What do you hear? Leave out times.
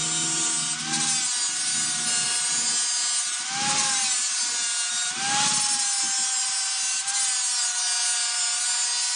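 Small handheld electric power tool grinding on a stainless steel exhaust pipe: a steady motor whine over a hiss of grinding.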